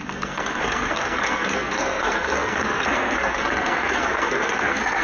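Crowd applauding, swelling over the first second and then holding steady.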